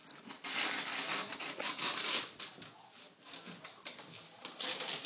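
Wrapping paper being torn and crinkled off a gift box by small hands, in two spells of rustling, about half a second in and again near the end.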